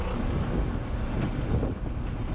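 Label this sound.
truck engine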